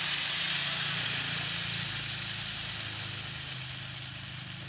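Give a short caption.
Rempeyek batter with fried grasshoppers hitting hot oil in a wok and sizzling.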